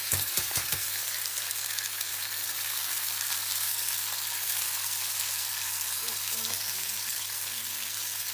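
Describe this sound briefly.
Chopped onions sizzling in oil in a steel saucepan as they are stirred with a silicone spatula.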